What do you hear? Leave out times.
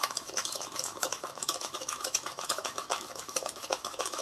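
Metal spoon beating instant coffee, sugar and a little water in a ceramic mug: fast, continuous clicking and scraping of the spoon against the mug as the coffee is whipped into foam.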